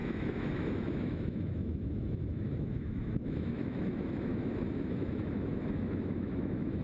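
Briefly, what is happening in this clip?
Yamaha Ténéré motorcycle being ridden along a gravel track: the engine runs steadily under the rumble of wind buffeting a helmet-mounted microphone.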